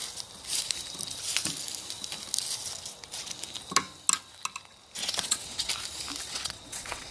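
Footsteps through grass and leaf litter, with irregular rustling and small knocks of handling noise from the bow-mounted phone and one sharp click about three and a half seconds in.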